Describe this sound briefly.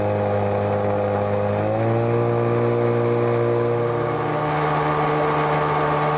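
Motorboat engine running steadily under way.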